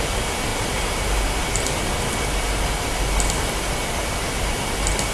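A few faint, scattered clicks of a computer mouse and keyboard over a low steady hiss.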